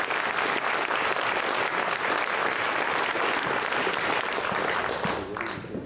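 Audience applauding, a dense patter of many hands clapping that thins out to a few last claps and dies away near the end.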